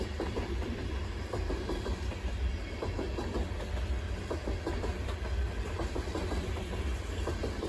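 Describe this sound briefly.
Freight train of coal hopper cars rolling past: a steady low rumble of steel wheels on rail, with a regular clickety-clack as the wheels pass over rail joints.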